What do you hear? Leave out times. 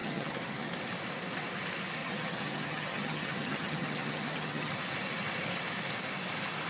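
Steady rain falling, with single drops ticking close to the microphone.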